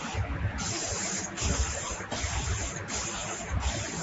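Gravity-feed compressed-air spray gun hissing as it sprays paint, in a series of bursts of under a second each with brief breaks between, as the trigger is pulled again and again.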